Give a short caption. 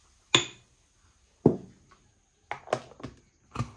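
A few sharp knocks and clicks.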